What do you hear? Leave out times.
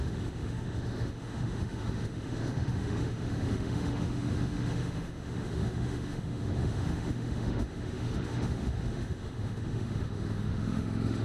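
Motorcycle engine running steadily at road speed, with wind noise on the microphone.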